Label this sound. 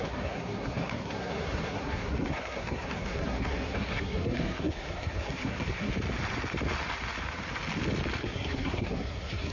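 wind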